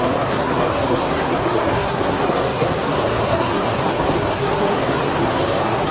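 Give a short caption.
Creek water cascading over and between granite boulders into a shallow pool: a steady, unbroken rush of running water.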